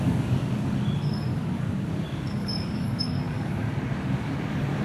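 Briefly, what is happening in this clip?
Street traffic: the steady low drone of motorcycle and tricycle engines passing close by.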